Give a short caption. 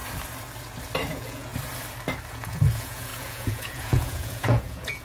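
Spatula stirring and tossing instant noodles with egg in a hot metal pot: irregular scrapes and knocks against the pot over a steady frying sizzle.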